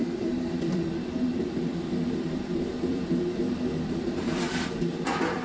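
Steady hum of the running machinery of a semi-automatic french fry production line, several low tones held level. Two brief rushes of noise near the end.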